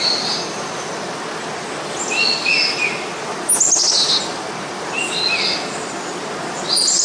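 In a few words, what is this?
bird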